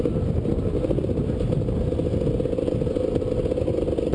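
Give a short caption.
Dirt bike engine running under way on the trail, heard from the bike's onboard camera. It holds a fairly steady pitch.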